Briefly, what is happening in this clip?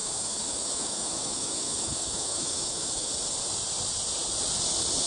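Cicadas calling.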